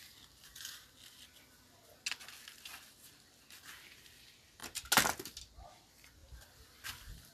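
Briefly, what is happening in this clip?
Scattered faint rustles and crackles.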